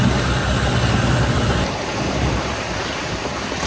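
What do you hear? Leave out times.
Long-tail boat's engine running at a steady speed while under way, with water and wind noise.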